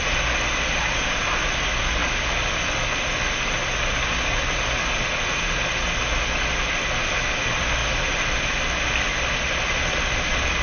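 Steady sizzling hiss of food cooking on a hot stove, with a faint low hum beneath it.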